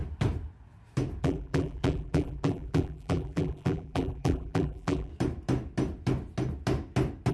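Rapid, steady hammer blows, about four to five a second with a short pause about half a second in, as code 4 lead flashing clamped along an old spirit level is tapped over to form a bend. The blows have a bit of a ring.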